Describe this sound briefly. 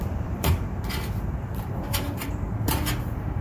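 A deck of tarot cards being shuffled and handled: a scattering of sharp slaps and knocks.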